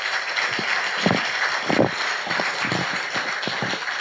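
Soft knocks and handling thumps over a steady hiss of room noise, with two louder knocks about one and two seconds in.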